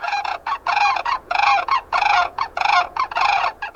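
A flock of cranes calling: a quick string of about a dozen short, rolling calls, some overlapping, that cut off suddenly at the end.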